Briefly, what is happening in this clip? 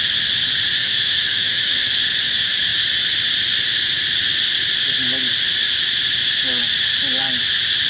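Tropical insect chorus, a steady high-pitched drone with no break.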